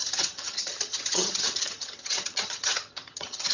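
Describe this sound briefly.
Plastic packaging rustling and crinkling in quick, irregular bursts as a parcel is handled and opened.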